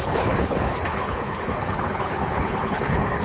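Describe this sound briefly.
Passenger train coach running at speed, heard from its open doorway: a steady rumble of wheels on the rails with a few sharper clacks over rail joints.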